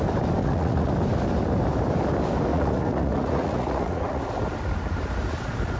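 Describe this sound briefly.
Wind buffeting the microphone on a moving boat, swelling and easing in gusts, over the boat's motor and water rushing past the hull.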